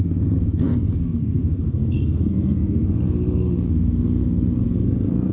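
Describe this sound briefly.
Kawasaki Z800's inline-four engine running steadily while the bike is ridden, its pitch shifting slightly with the throttle.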